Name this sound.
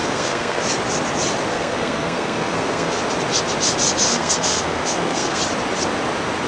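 paintbrush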